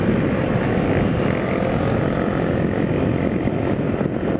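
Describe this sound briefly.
Yamaha XJ6 motorcycle cruising at about 70 km/h on a steady throttle. Its engine drone is mixed with a continuous rush of wind on the bike-mounted microphone.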